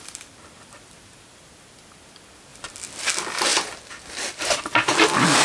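Cut pieces of white laminated chipboard being handled and laid down: soft scraping and rustling with a few light clicks, starting about two and a half seconds in.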